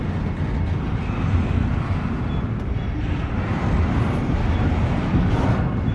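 Freight train cars rolling past at speed: a steady, loud rumble and clatter of wheels on the rails.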